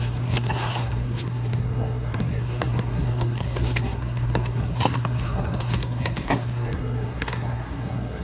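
A steady low hum, with scattered light clicks and rattles as small LED lanterns hanging by key rings are picked up and handled on a shelf.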